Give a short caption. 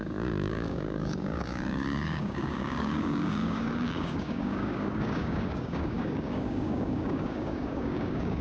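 Motocross dirt bike engine heard from onboard the bike, revving up and falling back again and again as the throttle opens and closes around the track.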